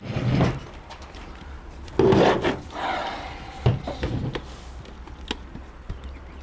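A dry-erase whiteboard being handled against a tabletop: a few scattered rubs and light knocks, with the longest scrape a couple of seconds in and small clicks later on.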